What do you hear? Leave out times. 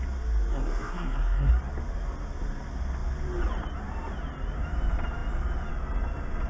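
Jeep Wrangler JK engine running at low revs as it crawls up a rutted dirt trail, a deep rumble heard from inside the vehicle.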